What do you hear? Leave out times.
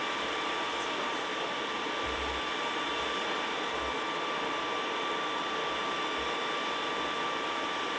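Jet aircraft engines running steadily: an even rush of noise carrying a constant high-pitched whine.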